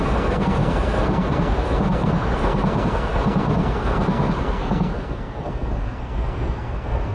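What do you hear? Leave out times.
Class 55 Deltic diesel locomotive passing at speed with its train.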